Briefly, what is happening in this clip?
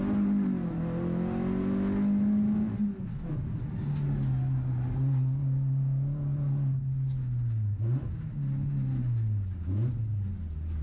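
Rallycross car's engine heard from inside the cabin at racing speed. The revs climb and fall again and again through gear changes and corners, with scattered sharp clicks.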